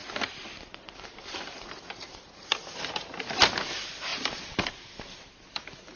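A cat scrambling about inside a paper shopping bag, the paper rustling and crackling, with a few sharper taps and clicks, two clearest near the middle.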